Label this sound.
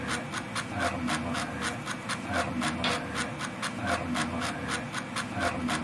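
scratching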